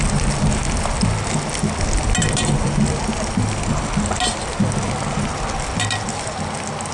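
Sausages frying in a pan on a Trangia Mini camping stove, sizzling steadily. A utensil clicks and scrapes against a small metal frying pan a few times as cooked mushrooms are lifted out.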